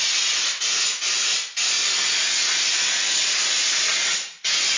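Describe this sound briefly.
Raptor bed-liner coating being sprayed through an air-fed schutz-type gun: a loud hiss of compressed air and spray.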